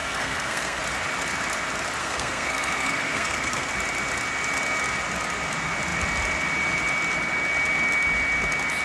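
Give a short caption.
Model trains running on the layout: the steady clatter of small wheels rolling over the track.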